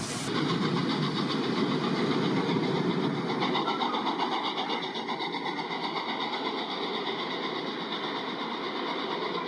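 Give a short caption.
The three-cylinder exhaust of A1 Pacific 60163 Tornado beats rapidly and regularly as the engine works its train past.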